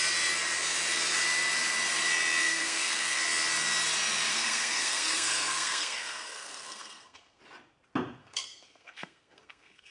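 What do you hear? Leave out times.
Handheld circular saw cutting along the edge of a plywood hull panel, trimming the excess back.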